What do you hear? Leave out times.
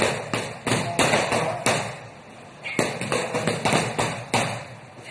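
Foam pool noodles smacking against boxing gloves.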